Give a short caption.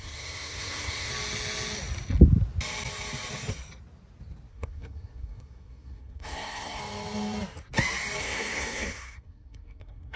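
Cordless electric screwdriver whirring in about ten separate runs, backing screws out of the steel casing of a rusted car amplifier.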